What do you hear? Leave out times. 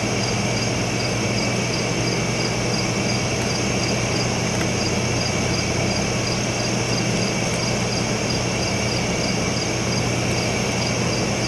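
Night insects, crickets or katydids, chirping steadily, one high chirp repeating at an even pace. A low steady hum lies underneath.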